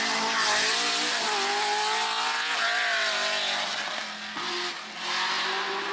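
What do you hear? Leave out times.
Race car engines at full throttle, several cars in turn, revs climbing and dropping back again and again as they shift up through the gears.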